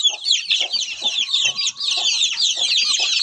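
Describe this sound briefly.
A brood of young chicks and ducklings peeping without pause: many high-pitched, overlapping peeps, with a few fainter lower calls underneath.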